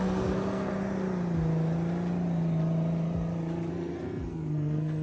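Modified Jeep Wrangler TJ's engine running steadily under load as it drives through snow, its note easing down in pitch in a couple of small steps.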